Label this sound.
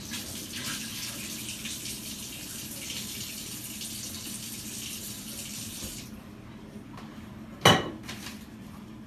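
cigar cutter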